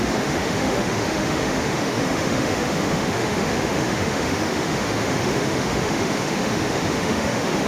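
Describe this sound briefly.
Fast mountain river rushing over a boulder-strewn bed in white-water rapids, a steady, even rush of water.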